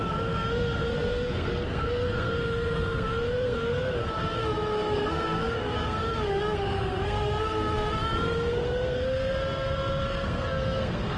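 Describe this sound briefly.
Micro sprint car's motorcycle engine running hard at high revs, heard on board, its pitch holding steady with brief dips and rises a few times as the throttle eases and opens again.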